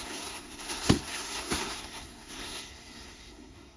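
White plastic wrapping rustling and crinkling as it is handled and pulled open by hand, with one sharp click about a second in. The rustling dies down over the last second or so.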